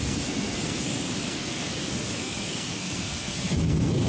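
Steady downpour of thunderstorm rain hissing, with a low rumble of thunder breaking in about three and a half seconds in.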